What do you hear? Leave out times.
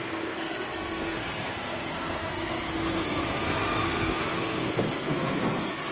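Boeing 767-300ER's twin jet engines running with a steady roar and whine as the airliner rolls along the runway.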